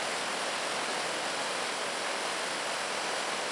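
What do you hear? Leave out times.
Turbulent river floodwater rushing and churning through a breach in an earthen road embankment, a steady, unbroken rush of water.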